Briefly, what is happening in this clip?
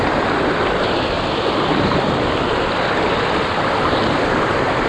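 Rushing water of a small mountain burn tumbling over rocks in little cascades, mixed with wind buffeting the microphone.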